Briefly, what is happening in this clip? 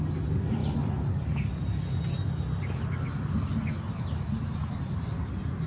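Outdoor wetland ambience: scattered short bird chirps over a steady, thin, high insect drone, with a constant low rumble underneath.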